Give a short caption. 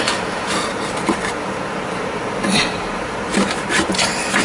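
Kitchen knife slicing fresh red chili peppers on a wooden cutting board.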